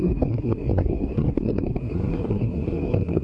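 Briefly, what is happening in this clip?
Heavy wind noise on the microphone of a motorcycle riding at road speed, over the running of a 2016 BMW K1600 GTL's inline-six engine. A thin high whine creeps slowly up in pitch.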